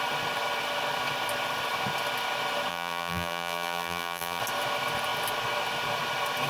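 A steady hum made up of several held tones, with a few faint taps and handling sounds.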